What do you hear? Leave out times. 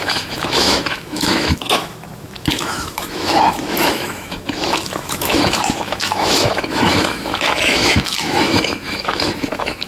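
Close-miked chewing and mouth sounds of a man eating rice and meat patties: irregular wet smacks and small clicks as he chews and swallows.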